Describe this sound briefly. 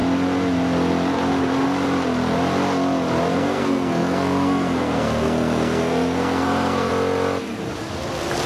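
Engines of off-road trucks revving hard as they push through a deep mud pit, the pitch rising and falling with the throttle.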